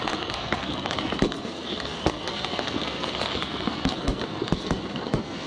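Many fireworks and firecrackers going off at once: a continuous crackle with frequent sharp bangs, the loudest about 1.3, 2.1, 4.1 and 5.2 seconds in.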